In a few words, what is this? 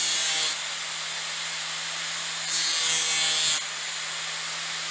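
angle grinder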